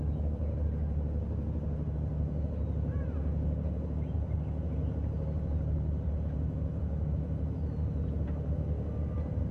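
A steady low engine drone with a constant hum, and a few faint short high chirps over it.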